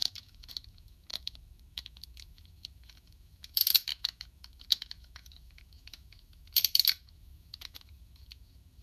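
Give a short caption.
Hard plastic parts of a DX Kerberios Sentai robot toy clicking, clacking and snapping into place as it is transformed and combined by hand. A scatter of small clicks is broken by several louder clusters of clacks.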